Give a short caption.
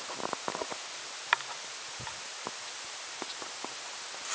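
Steady hiss with scattered faint ticks and short chirps.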